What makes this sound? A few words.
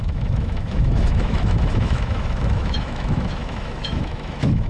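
outboard motor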